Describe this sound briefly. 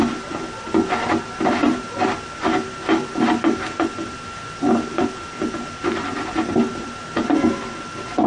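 A panel indicator light being twisted and worked into its hole in a metal enclosure lid.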